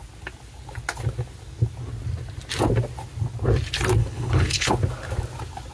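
A water-bead-filled squishy toy squeezed and rubbed in the hands: irregular soft squelches and rubbing of its soft plastic skin, coming more often from about two and a half seconds in, over faint low handling noise. A sharp click right at the start.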